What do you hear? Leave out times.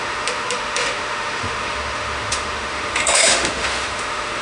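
Tools and parts knocked and set down on a workbench during soldering, three sharp clatters over a steady faint hum.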